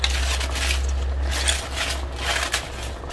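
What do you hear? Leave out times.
Wooden spatula stirring and turning baby bok choy and eggplant in a large aluminium wok: leaves rustling, with irregular scrapes and a few sharp knocks of the spatula against the pan, over a low sizzle.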